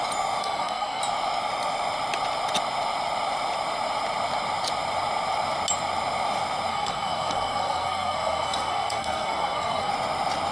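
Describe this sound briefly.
Metal rods of a folding fire-pit stand being fitted together, with a few sharp clicks over a steady background hiss.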